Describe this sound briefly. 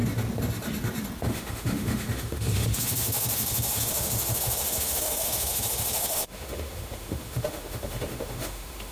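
Charcoal stick scratching and rubbing across drawing paper in short, uneven strokes.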